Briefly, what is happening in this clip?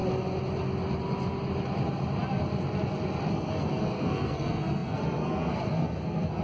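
A Scania DC09 five-cylinder diesel city bus engine running steadily under way, heard from inside the passenger cabin, with a constant low rumble and several whining tones from the engine and driveline.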